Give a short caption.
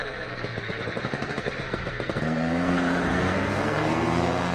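Water-cooled Polini Thor 202 single-cylinder two-stroke paramotor engine running at low power.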